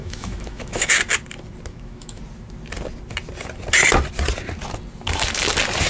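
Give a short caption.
Trading-card box and packs being opened by hand: intermittent ripping and crinkling of the wrappers, with a few sharp clicks.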